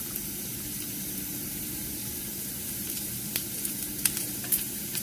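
Diced potatoes frying in a skillet: a steady sizzle with faint crackles, then a couple of sharp clinks near the end.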